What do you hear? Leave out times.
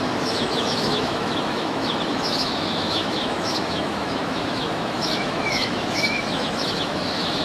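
Steady rush of shallow river water running over stones and riffles, with small birds chirping again and again over it and a few short whistled calls.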